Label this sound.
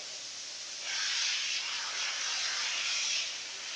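rubbing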